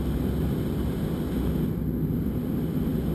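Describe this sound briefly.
Steady deep rumble of an airliner's engines and airflow heard inside the passenger cabin, on approach.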